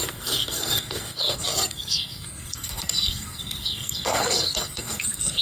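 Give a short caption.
Metal ladle scraping and clinking against a metal cooking pot and serving bowl as stew is ladled out.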